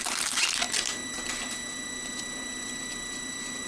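A trading-card pack wrapper crinkling as it is torn and handled for about the first second, then only a steady high-pitched whine from a PC fan.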